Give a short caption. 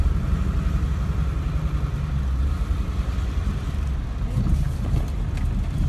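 2002 Ford F-350's 7.3-litre Power Stroke V8 turbo-diesel running, a steady low rumble heard from inside the cab.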